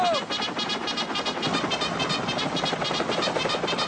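Rapid, even chopping of UH-1 Huey helicopter rotor blades, about ten beats a second, as the helicopter lifts off.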